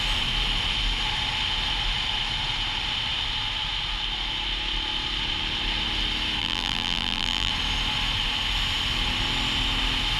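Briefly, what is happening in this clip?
A dual-sport motorcycle riding along a road: a steady drone of engine and rushing wind, with the engine note wavering a little now and then.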